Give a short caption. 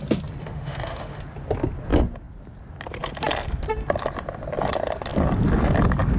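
Keys jangling and a string of short clicks and knocks from handling things at a car.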